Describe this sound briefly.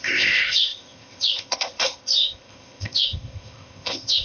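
Small birds chirping repeatedly in short high calls.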